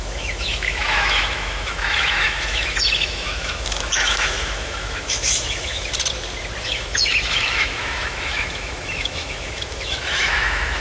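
Bird-like calls and chirps coming in bursts every second or two, over a steady low hum.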